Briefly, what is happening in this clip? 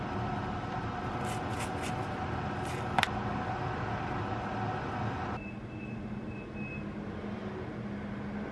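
Steady mechanical hum, like a kitchen fan or appliance running.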